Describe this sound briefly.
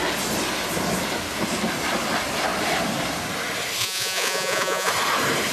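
High-pressure jet wash spraying water against a truck's wheel and engine bay.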